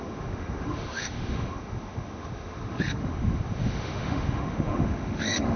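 A bird calling three times, one short call every two seconds or so, over low wind rumble on the microphone.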